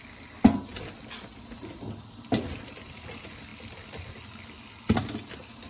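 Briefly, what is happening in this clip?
Tap water running steadily into a metal basin.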